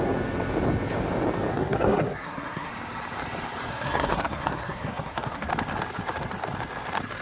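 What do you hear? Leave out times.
Small engine of an auto-rickshaw (tuk-tuk) running steadily as it drives along a road, with road noise.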